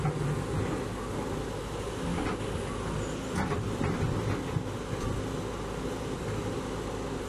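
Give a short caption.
Bobcat B900 backhoe loader's diesel engine running steadily.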